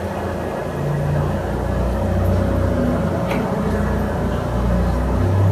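Steady low hum and rumble of running aquarium equipment: the air pump feeding a bubbling air stone and the tank's filter.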